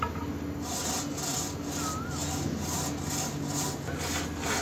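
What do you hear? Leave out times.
Wood being sawn by hand.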